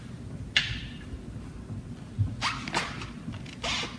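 Hands handling a metal valve: a sharp click about a second in, then a few brief, soft scraping and rustling sounds.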